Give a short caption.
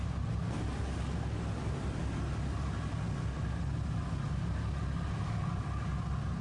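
A tugboat running fast close by: the steady low rumble of its diesel engines mixed with the rush of its bow wave and wake.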